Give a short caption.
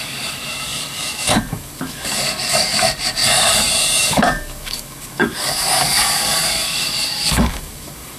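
A handmade spokeshave with a 1095 steel blade pulled in quiet shaving strokes along a strip of wood, each stroke a short scrape, with sharp clicks between strokes.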